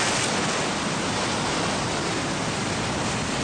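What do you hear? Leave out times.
Wind blowing hard across the microphone over choppy river water, with waves breaking and splashing, and a few brief louder surges.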